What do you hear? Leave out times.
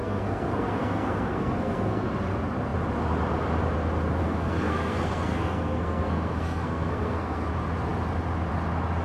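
Car driving along a road at a steady pace: a low engine drone under tyre and road noise.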